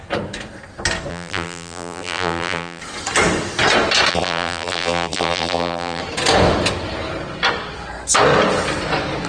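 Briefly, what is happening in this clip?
Steel drawer of a Lista modular drawer cabinet being set onto its metal slides and pushed in: a run of metal clicks, sliding scrapes and rattles, with a few sharp knocks as the drawer seats.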